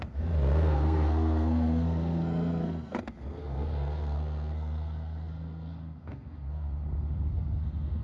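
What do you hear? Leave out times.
Heavy semi-truck diesel engines, loud and deep, as big rigs pass one after another.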